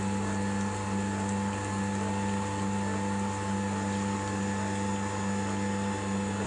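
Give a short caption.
Electric home oil press running while pressing sesame seeds.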